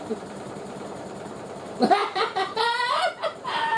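About halfway in, a shrill, high-pitched squealing voice sounds for about two seconds, wavering up and down and then gliding down in pitch at the end.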